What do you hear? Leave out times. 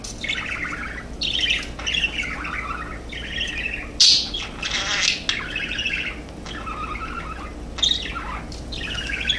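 Budgerigar warbling excitedly at its reflection in a mirror: a long, unbroken run of quick chirps, clicks and short squawks.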